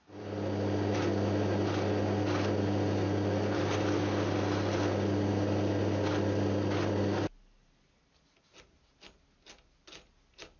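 Drill press running and drilling through an aluminium chassis plate: a steady motor hum with cutting noise that starts just under half a second in and stops abruptly. Then six light clicks, about two a second.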